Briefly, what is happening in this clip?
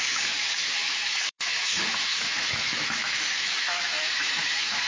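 Squid rings sizzling as they fry in hot oil in a frying pan: a steady, loud hiss.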